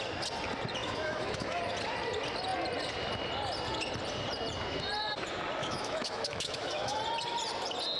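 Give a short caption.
Basketball game sound in a gym: many voices talking and calling out in a large hall, a basketball bouncing, and short high sneaker squeaks on the hardwood court.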